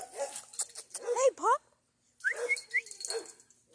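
A dog whining and yipping: several short cries that rise sharply in pitch in quick succession about one and a half seconds in, then a few brief high chirps near the end.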